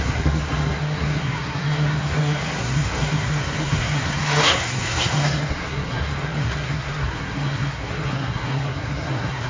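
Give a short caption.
Grain train hopper wagons rolling past on the rails, a steady, continuous running noise of wheels and wagons.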